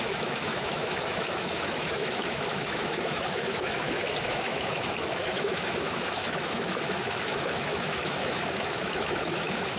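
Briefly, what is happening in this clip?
Shallow mountain stream running over rocks and a small cascade: a steady rush with trickling and splashing.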